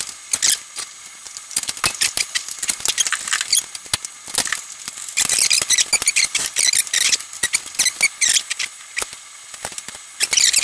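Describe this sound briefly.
Irregular light metallic clicks, taps and rattles, coming in clusters, as the housing and keyboard cover are taken off a 1957 Friden STW-10 mechanical calculator.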